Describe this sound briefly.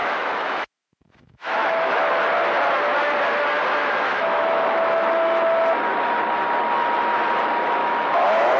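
CB radio receiver with its squelch open on channel 28, giving out loud steady static hiss with thin steady whistles from other carriers.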